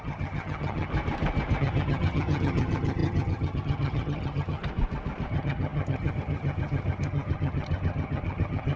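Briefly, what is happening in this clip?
Outrigger fishing boat's engine running steadily with an even, rapid pulse.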